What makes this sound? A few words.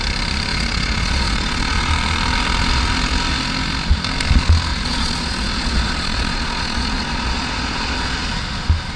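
kart engine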